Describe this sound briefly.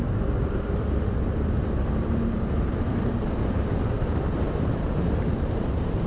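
Honda CB1100RS's 1100 cc inline-four engine pulling up through the revs under acceleration.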